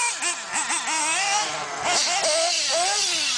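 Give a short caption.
Small nitro engines of radio-controlled off-road buggies running at high pitch, revving up and down in quick rises and falls, with more than one car's engine overlapping.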